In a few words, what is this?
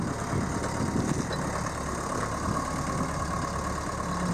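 diesel engine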